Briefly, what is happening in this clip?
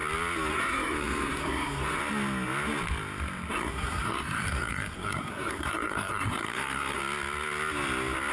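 Honda TRX300EX quad's single-cylinder four-stroke engine at race pace, revving up and dropping back over and over as it is shifted and throttled through the track.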